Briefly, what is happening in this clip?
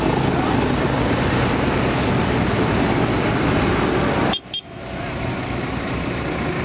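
Diesel farm tractors running as a procession drives past one after another, among them Ford, New Holland and Massey Ferguson tractors.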